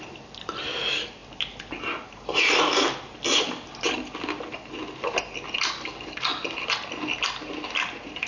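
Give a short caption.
Close-up wet eating sounds from chewing and sucking on a chicken head cooked in spicy broth: irregular smacks, slurps and sharp mouth clicks.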